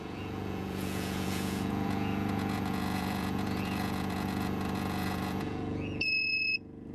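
Victron MultiPlus Compact 24/1600 inverter overloaded by a washing machine's 2 kW water heater: a steady hum and hiss cuts off about five and a half seconds in, and the inverter's overload alarm then beeps twice, high-pitched, each beep about half a second long.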